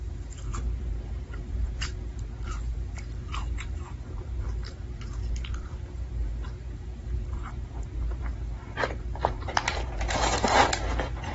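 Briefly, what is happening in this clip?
Close-miked mouth sounds of chewing fried fast food: scattered soft chews and lip smacks.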